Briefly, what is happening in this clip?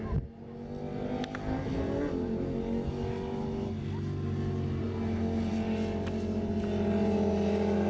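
Sport motorcycles lapping a race track, their engines revving hard.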